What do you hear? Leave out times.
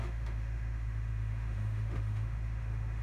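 JCB mini digger's diesel engine running steadily, with a few short knocks and scrapes as the bucket works a pile of broken brick and rubble.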